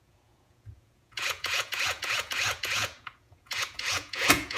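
Greenworks 24V brushless impact driver fired in short trigger bursts, about four or five a second, to start a 2-inch screw into a 4x4 block without a pilot hole. There is a brief pause just past halfway, then more bursts.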